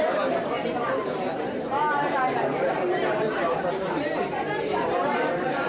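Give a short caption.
Indistinct chatter of a group of people talking at once, many overlapping voices with no single speaker standing out.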